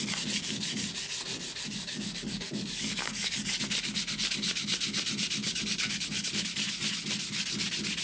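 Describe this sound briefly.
Steel knife blade being rubbed with an abrasive in back-and-forth strokes.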